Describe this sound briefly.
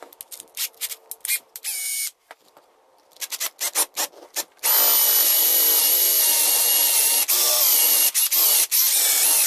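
Small benchtop table saw running and cutting plywood.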